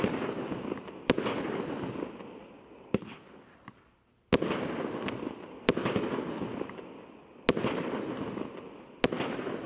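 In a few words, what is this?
firework cake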